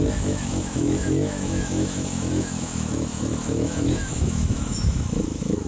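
Honda CD70's small single-cylinder four-stroke engine running under way, its revs rising and falling over and over as the throttle is worked.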